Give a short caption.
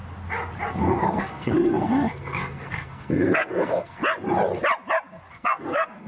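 Puppies barking over and over in quick runs of sharp barks.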